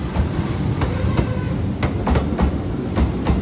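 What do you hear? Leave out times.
Kintetsu electric limited-express train (old-livery 16000 series coupled to a 16600 series Ace) running past the platform with a steady rumble.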